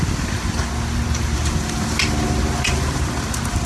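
Two sharp footsteps about two-thirds of a second apart, over a steady low rumble and a faint steady hum.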